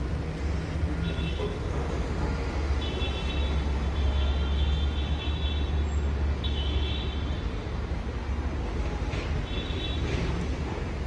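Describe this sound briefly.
City street traffic noise with a steady low rumble. Short high-pitched tones come and go repeatedly over it.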